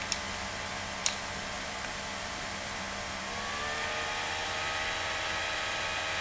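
Two faint mouse clicks about a second apart over a steady low computer hum. About three seconds in, a whirring tone sets in, rising slightly in pitch and then holding, like a computer fan speeding up.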